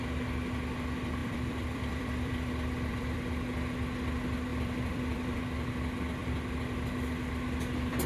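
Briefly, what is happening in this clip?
Mitsubishi Fuso Aero King double-decker coach's diesel engine idling.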